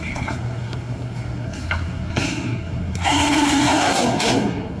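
Cordless drill-driver driving a wood screw into a wooden bookshelf joint for about a second and a half, its motor whine sagging slightly in pitch as the screw bites, with two short bursts as it seats. A few light knocks of the wooden parts being set in place come before it.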